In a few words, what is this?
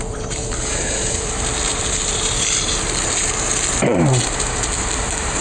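water spray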